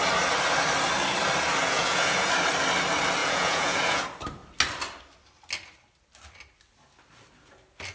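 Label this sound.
motor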